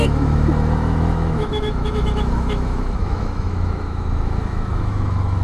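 Honda CB300F's single-cylinder engine running at low revs as the bike creeps through slow traffic. Short high horn beeps come at the very start, and a quick run of beeps follows one and a half to two and a half seconds in.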